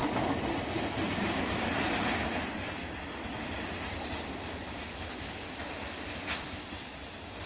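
Oil tank wagons of a freight train rolling past on the rails, growing steadily quieter as the brake van at the tail goes by and the train moves away. A single sharp click about six and a half seconds in.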